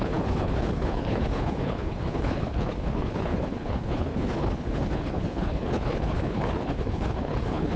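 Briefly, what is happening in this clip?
Steady wind rushing over the microphone at the open window of a moving passenger train, mixed with the train's running noise on the rails.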